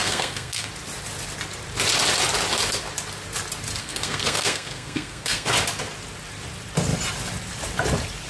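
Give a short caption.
A silicone spatula stirring sticky honey-glazed fried turkey wings in a hot nonstick frying pan, the sauce sizzling lightly.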